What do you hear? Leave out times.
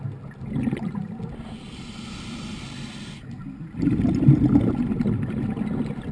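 Scuba diver breathing through a regulator underwater.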